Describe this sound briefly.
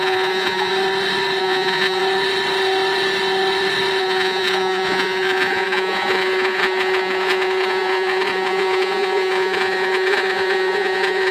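Cross-flow water turbine and its belt-coupled generator running steadily at working speed, the generator putting out about 220 volts: a constant whine over a rushing hiss, unchanging throughout.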